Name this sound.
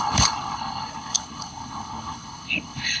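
click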